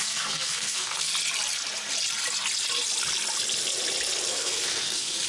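Kitchen tap running steadily into a stainless steel sink, with water sloshing as raw chicken pieces are rinsed by hand in a tub of water.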